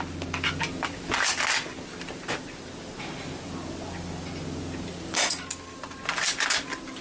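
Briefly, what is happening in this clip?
Toy airsoft pistol shooting: sharp clicks and snaps.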